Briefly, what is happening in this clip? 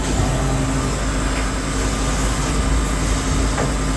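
CNC milling machine running between cuts: a steady hum broken by several sharp knocks and clanks.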